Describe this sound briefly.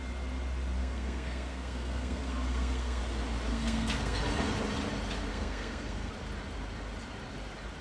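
Wind rumbling on the microphone, a loud, steady low rumble.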